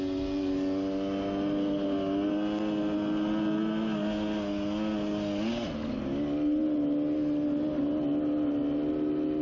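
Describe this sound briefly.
Dirt bike engine running steadily at cruising revs.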